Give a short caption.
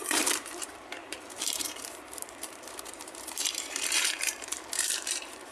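Hands tearing open and crinkling the wrapping of a lotería card set, in scattered rustles and tears.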